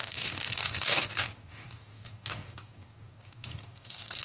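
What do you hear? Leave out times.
Foil wrappers of trading card packs being torn open and crinkled by hand. The sound comes in several short, irregular bursts of ripping, with quieter handling in between.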